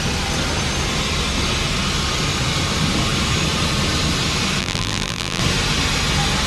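Steady low rumbling background noise with an even hiss and no distinct events.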